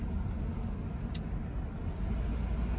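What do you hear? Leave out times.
Steady engine and road rumble heard from inside a moving car's cabin.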